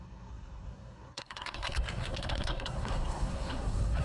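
A faint low hum, then about a second and a half in a quick run of sharp clicks like typing on a keyboard, roughly ten a second for over a second, giving way to steady background noise.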